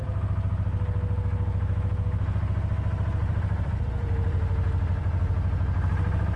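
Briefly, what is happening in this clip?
Zettelmayer ZL 401 Serie B wheel loader's diesel engine running close by as the machine carries and sets down a stack of square hay bales on its bale fork.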